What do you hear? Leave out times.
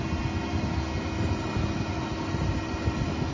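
Metal lathe running and turning a steel bar, the cutting tool taking a cut.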